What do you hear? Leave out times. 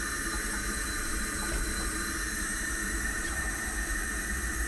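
Bernzomatic Deluxe TX550L camp stove burner, fed from a butane canister, burning with a steady gas hiss.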